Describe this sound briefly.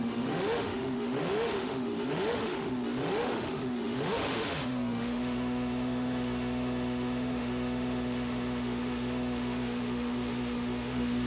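The Jaguar XJR-16's turbocharged 3.5-litre V6 racing engine runs at idle with the car stationary.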